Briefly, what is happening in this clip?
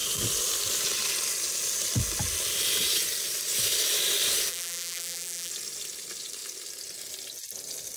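Beef short ribs sizzling as they sear in the hot pot of an electric pressure cooker, with silicone tongs knocking against the pot now and then.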